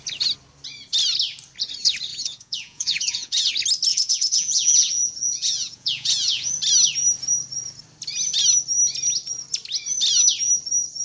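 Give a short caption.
Bar-winged prinia (ciblek) singing vigorously: rapid high-pitched chirps and repeated trilled phrases, with a few short breaks.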